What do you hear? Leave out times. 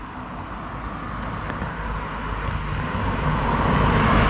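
A car driving past.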